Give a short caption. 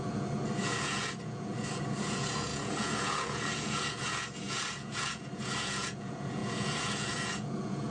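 Wood lathe running with a steady motor hum.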